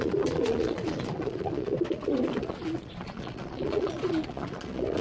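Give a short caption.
A flock of racing pigeons cooing, low warbling coos overlapping one another, with scattered sharp taps.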